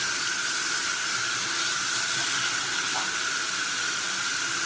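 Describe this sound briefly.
Water running steadily from a tap into a sink.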